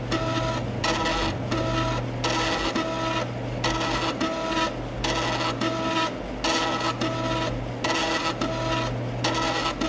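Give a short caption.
NEC FD1231H 3.5-inch floppy disk drive at work.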